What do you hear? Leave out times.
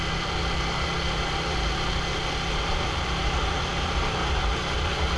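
Motorcycle engine running as the bike rides along, with heavy wind rumble on the microphone.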